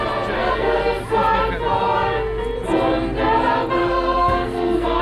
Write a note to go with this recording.
Berlin Kladow, weekend tourist's place preferably approached by the public transport ferry boat from Wannsee station, walk over Christmas market, singers, voices, market ambience, (Sony PCM D50, OKM2)